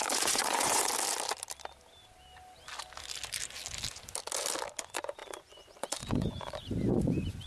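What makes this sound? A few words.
shells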